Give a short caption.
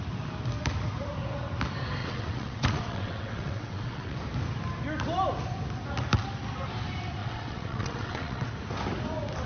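Basketballs bouncing on a hardwood gym floor, irregular thuds scattered throughout, echoing in a large hall. Under them run a steady low hum and the chatter of voices.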